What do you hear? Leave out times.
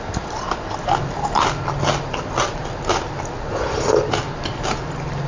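Close-miked eating: a person bites into and chews crisp raw vegetables, with crunching and wet mouth sounds.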